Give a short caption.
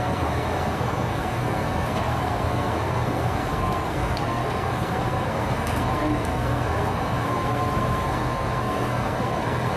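Wall-mounted air conditioner running: a steady hum and rush of air.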